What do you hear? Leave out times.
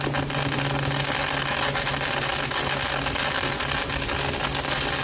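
Burning power cables crackling in a steel cable tray over a steady low hum.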